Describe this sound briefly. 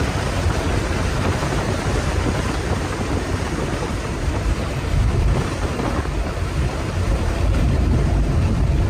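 Steady rush of wind and road noise inside a moving 1995 Porsche 911 Carrera 4 cabriolet with the windows down, heaviest in the low end.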